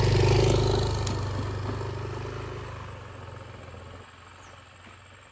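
Yamaha Aerox motor scooter engine running, loudest about half a second in, then fading steadily over the next few seconds.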